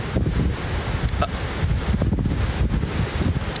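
Gusty wind buffeting the microphone: a low rumble that rises and falls and grows stronger about half a second in. A man's voice starts right at the end.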